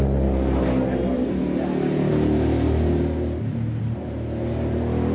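An engine running steadily, with its pitch shifting a few times.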